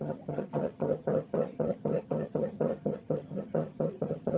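Soft 8B graphite pencil scratching across drawing paper in quick, even back-and-forth strokes, about four a second, laying down dark hair shading.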